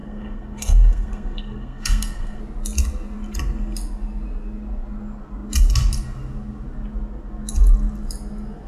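Computer mouse clicking: about a dozen sharp clicks at uneven intervals, some in quick pairs, over a faint steady hum.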